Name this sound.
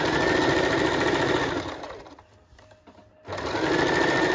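sewing machine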